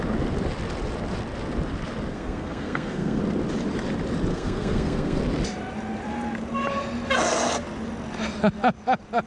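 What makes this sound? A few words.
wind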